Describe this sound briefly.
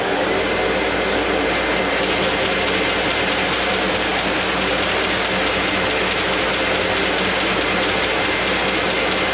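MBO T49 buckle paper folder switched on: its motors, rollers and belts start abruptly and run on at a steady, loud even level.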